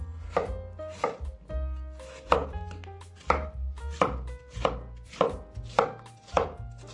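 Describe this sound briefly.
Steel cleaver chopping raw peeled potatoes on a wooden cutting board.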